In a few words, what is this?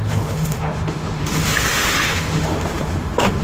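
pouring water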